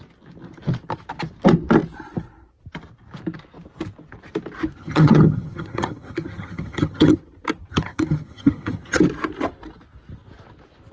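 Irregular plastic clicks and knocks from hands working the air filter housing in a VW Transporter T5 engine bay, the loudest knocks about one and a half, five and eight and a half seconds in.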